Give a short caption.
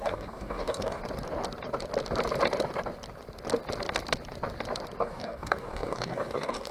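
A mountain bike descending a rough dirt and gravel trail: tyres crunching and the bike rattling and clattering over the uneven ground, with wind rushing on the microphone.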